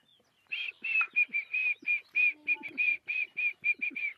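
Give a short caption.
A person whistling: one long, steady held note.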